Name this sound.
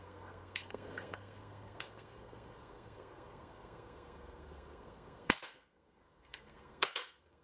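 BB pistol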